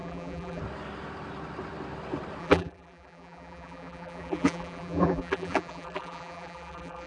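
Pickup truck door shut with one loud slam about two and a half seconds in, cutting off a steady hum heard from inside the cab. A few lighter clicks and a thump follow about two seconds later as the next door is opened.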